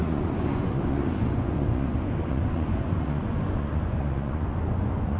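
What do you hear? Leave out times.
City street traffic: steady noise of passing cars and other vehicles.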